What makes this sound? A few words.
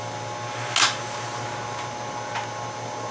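room tone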